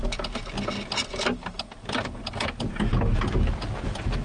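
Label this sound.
car trunk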